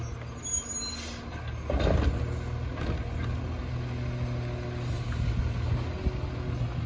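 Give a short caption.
Autocar WX garbage truck's diesel engine running steadily.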